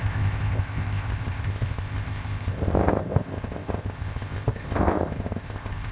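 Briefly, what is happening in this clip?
Ram 2500's Cummins 6.7-litre inline-six turbodiesel idling steadily.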